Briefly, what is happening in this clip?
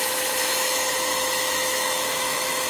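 Shop vac running as a blower, pushing air through its hose.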